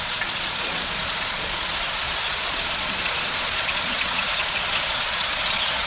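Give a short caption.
Food sizzling in frying pans on a hotplate, close-miked so that it sounds like steady rain.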